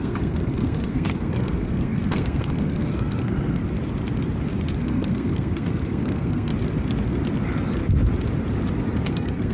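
Wood campfire burning, crackling with many small sharp snaps and pops over a low steady rumble. A single dull thump about eight seconds in.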